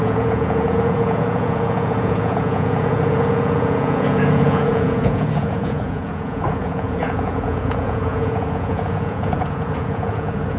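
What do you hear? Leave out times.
Hino Rainbow II bus's straight-six diesel engine running under way, heard from inside the bus; the engine note grows louder and rises a little as the bus pulls along.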